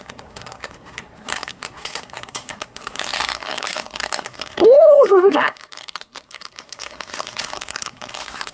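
Packaging of a blind mystery bag crinkling and crackling as it is torn open and handled by hand. About halfway through comes a short hummed voice sound that rises and falls, the loudest moment.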